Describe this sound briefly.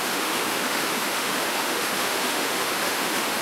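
Shallow, clear river water rippling and babbling over a bed of cobbles, a steady rushing with no changes.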